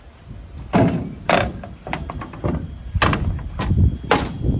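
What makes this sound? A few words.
footsteps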